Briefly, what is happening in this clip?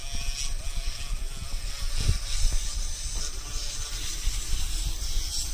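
Small LEGO train motors whirring while the trains run along plastic LEGO track, with mechanical clicking and rattling.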